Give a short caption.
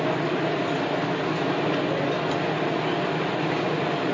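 Diesel railcar engines idling steadily at close range.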